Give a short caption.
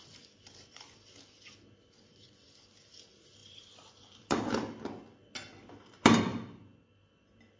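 Metal spoon clinking and scraping against a glass bowl as instant-noodle seasoning and oil are stirred together.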